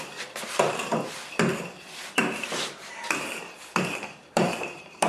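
Wooden rolling pin rolling out a thin sheet of knish dough on a stone countertop: a knock and a short rolling scrape with each stroke, roughly every half second.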